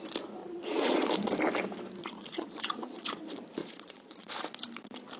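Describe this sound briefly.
A person chewing and biting into pieces of chicken curry, with wet crunching and many small mouth clicks and smacks.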